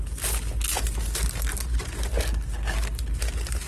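Paper envelopes and ephemera rustling and crinkling as fingers flip through a tightly packed box of them, in short irregular bursts.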